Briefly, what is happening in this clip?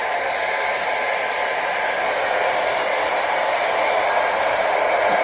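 Hair dryer blowing steadily, with a few faint ticks over it.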